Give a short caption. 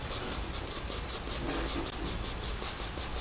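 Charcoal pencil scratching on sketchbook paper in quick, repeated short strokes as a portrait is shaded. The sound is faint.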